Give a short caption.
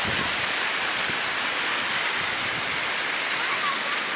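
Rushing water: a shallow river running fast over flat rock slabs at the brink of a waterfall, a steady unbroken rush.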